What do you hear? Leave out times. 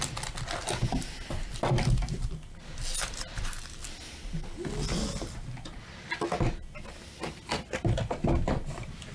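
Foil-wrapped 2015 Bowman Baseball card packs crinkling and rustling as they are pulled from the box, shuffled by hand and stacked. The rustles come in short spells with quieter pauses between them.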